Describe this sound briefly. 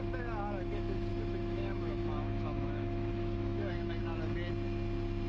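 Diesel engine of a heavy logging machine, heard from inside its cab, running at a steady pitch with no revving.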